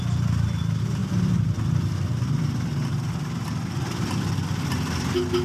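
Vehicle engine running steadily, a low drone heard from inside the vehicle as it drives along a street.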